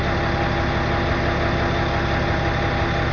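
Tenryu Hamanako Railroad TH2100-series diesel railcar standing stopped with its diesel engine idling: an even low drone with a few steady hum tones over it, unchanging throughout.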